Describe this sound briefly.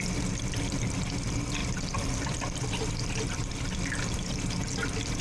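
Water trickling and dripping steadily through a sculptural installation's water canal.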